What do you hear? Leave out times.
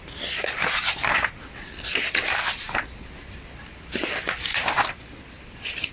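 Pages of a glossy magazine being turned by hand: three papery rustles.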